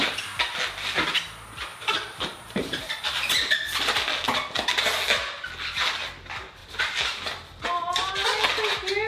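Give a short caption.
Latex twisting balloons squeaking and rubbing as they are twisted into a balloon dog.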